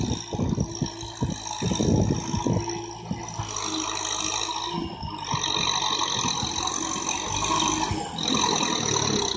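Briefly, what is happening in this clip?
Kubota M6040SU tractor's diesel engine running under load as it ploughs dry ground with a disc implement, with clattering from the soil work.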